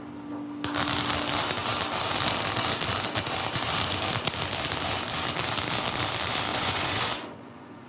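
MIG (wire-feed) arc welding on a steel tube frame: a steady, loud, crackling sizzle that starts abruptly about half a second in and cuts off about a second before the end.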